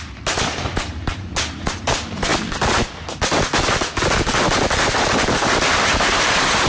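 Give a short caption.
A long string of firecrackers, counted at 25,000, going off in a dense, continuous rattle of bangs.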